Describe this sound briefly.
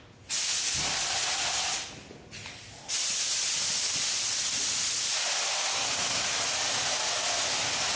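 Compressed-air gravity-feed spray gun hissing as base coat blending solvent is sprayed onto panels: a series of trigger pulls.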